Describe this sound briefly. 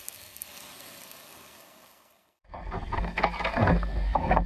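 After a quiet stretch of faint background hiss, a sudden cut brings loud sea waves washing over a rocky, pebbly shore, with wind buffeting the microphone in uneven surges.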